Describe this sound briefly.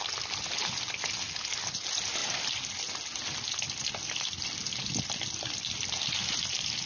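Peeled hard-boiled eggs frying in well-heated oil in an iron wok, with a steady sizzle.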